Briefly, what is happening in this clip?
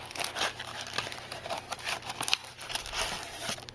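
Foil trading-card packs crinkling and a cardboard box rustling as the packs are handled, pulled out and set down.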